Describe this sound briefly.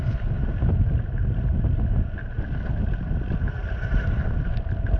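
Wind buffeting the microphone with rumbling tyres on a gravel road while descending at speed.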